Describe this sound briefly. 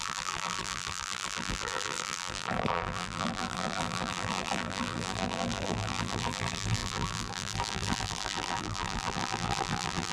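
Paintbrush scrubbing the bare sheet-metal inside of a car door to loosen grime, in quick back-and-forth rasping strokes.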